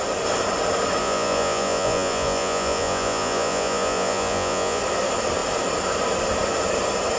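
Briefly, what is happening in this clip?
Hair dryer running steadily, blowing a constant airy hiss with a faint high whine, drying a freshly bathed puppy's coat.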